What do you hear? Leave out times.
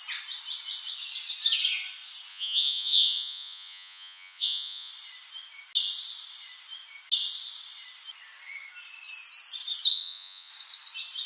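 Birds chirping and singing in high-pitched, repeated trilling phrases that come and go, with short quiet gaps between them.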